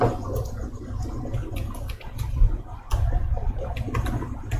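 Computer keyboard typing: scattered, irregular key clicks over a low steady rumble.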